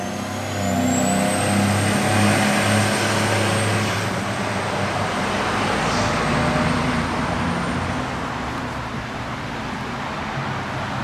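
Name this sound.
fire engine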